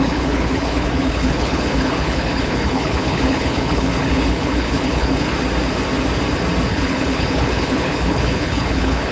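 Steady roar of a commercial kitchen's lit gas range burner, a constant rumbling noise with a low hum underneath and no breaks.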